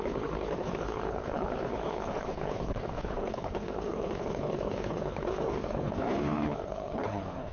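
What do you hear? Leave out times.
Dirt bike engine running under an onboard camera, its pitch rising and falling again and again as it revs and shifts through the gears, with other dirt bikes riding close by.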